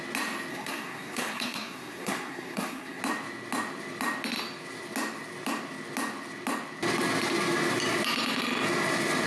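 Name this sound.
hammer on anvil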